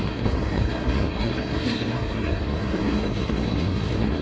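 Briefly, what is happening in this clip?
Freight train of empty tank cars rolling past at a steady speed: a continuous rumble of steel wheels clacking over the rail joints, with a faint, steady high squeal from the wheels.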